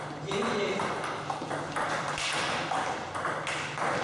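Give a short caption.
Table tennis balls clicking off bats and tables in rallies, with hits from a neighbouring table running together into a near-continuous patter.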